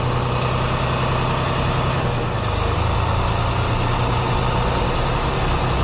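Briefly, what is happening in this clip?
Semi-truck's diesel engine running steadily as the tractor drives slowly, with a low hum and road noise.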